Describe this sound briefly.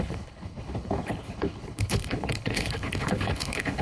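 Irregular splashing, knocking and rustling as a hooked trout is landed in a mesh landing net at the side of a kayak and thrashes.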